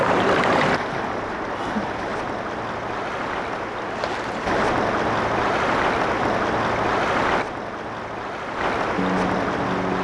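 Waves washing on open water with wind: a steady rushing noise that steps up and down in level several times.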